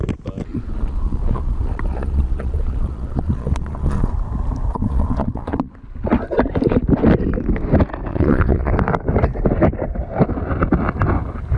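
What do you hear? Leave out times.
Shallow creek water sloshing and splashing irregularly as someone wades through it, with low wind buffeting on the microphone.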